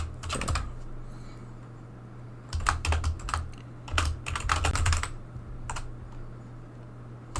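Computer keyboard being typed on in short bursts of keystrokes with pauses between them, over a steady low hum.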